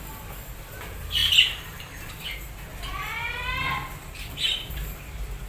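Budgerigars calling: a sharp squawk about a second in, the loudest sound, then a longer rising call and another short squawk near the end.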